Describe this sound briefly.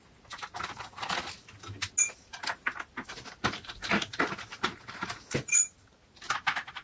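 Scattered light clicks, taps and small metallic clinks of a screwdriver and screws being worked on a bread machine's plastic base plate.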